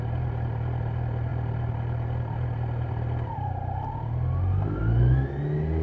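Kawasaki Z900's inline-four engine running steadily under way, then easing off and accelerating about three and a half seconds in, with a rising whine that climbs with the revs.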